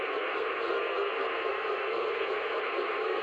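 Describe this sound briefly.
Open-squelch FM hiss from an Icom IC-2730 VHF receiver on the Diwata-2 (PO-101) amateur satellite downlink, the hiss varying in strength as the satellite's carrier switches on and off with its Morse code (CW) beacon.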